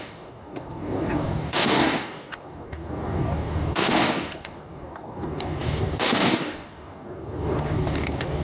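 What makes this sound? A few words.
rifle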